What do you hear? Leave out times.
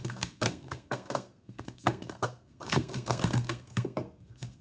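Plastic sport-stacking cups (Speed Stacks) clattering as they are stacked up and brought back down at speed on a stacking mat.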